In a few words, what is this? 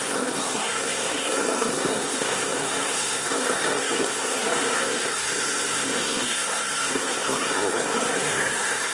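rock saw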